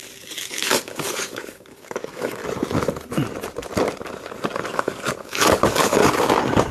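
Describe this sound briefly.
Cardboard and paper packaging being handled and torn open.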